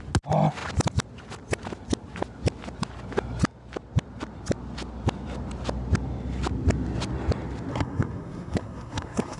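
A size-4 football being juggled with the feet and knees: a steady run of short, sharp touches, about two to three a second, with feet scuffing on sandy ground in between.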